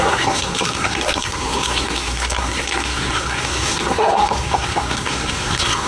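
Puppies eating rice off a plate: many quick wet chewing and smacking clicks. A short animal call a little past four seconds in is the loudest sound.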